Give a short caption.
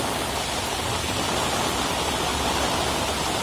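Heavy, torrential rain pouring down steadily as an even hiss.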